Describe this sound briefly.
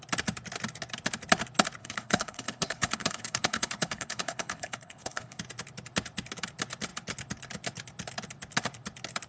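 Rapid typing on a computer keyboard.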